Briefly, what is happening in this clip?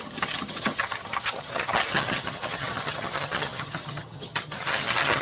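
Loose metal washers rattling and clattering inside a fuel tank as it is shaken, with diesel fuel sloshing around them to scour debris off the tank's inside walls.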